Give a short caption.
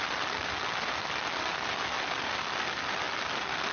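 Rain falling steadily in a dense, even patter.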